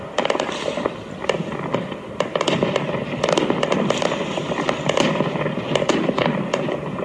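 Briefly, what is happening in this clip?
Fireworks bursting in quick, crackling pops, heard as broadcast audio played through a laptop speaker.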